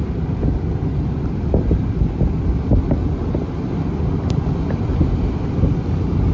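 Strong wind buffeting the microphone outdoors: a loud, low, gusting rumble that swells and dips irregularly.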